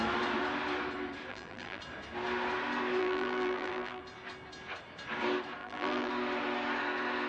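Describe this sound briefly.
Union Pacific excursion train rolling close past, cars clattering over the rails.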